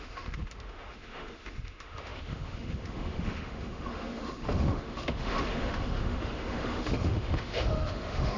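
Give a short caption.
Mountain bike riding fast down a dirt forest trail, heard from a camera on the rider: wind on the microphone, tyre noise and the bike's rattling over the bumpy ground.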